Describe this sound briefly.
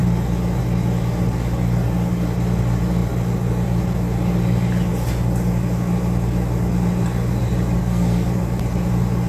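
Steady low hum with no distinct events.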